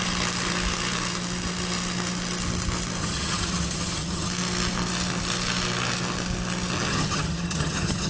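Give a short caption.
Stick (arc) welding.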